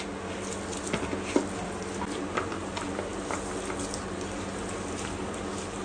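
Boiled potatoes being broken apart by hand in a plastic tub: faint soft squishes and light taps of potato pieces dropping into the tub, over a steady low hum.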